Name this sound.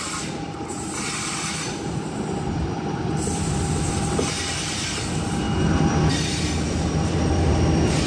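freight train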